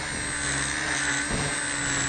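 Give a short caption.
Align T-Rex 250 micro electric RC helicopter running, its motor, gears and rotor giving a steady whine, heard from a camera strapped to the helicopter itself.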